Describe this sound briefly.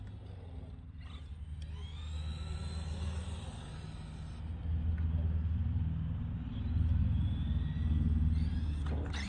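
Electric RC trucks' brushless motors whining as they speed along, several times over, each whine rising and falling in pitch as a truck accelerates and passes, over a low steady rumble.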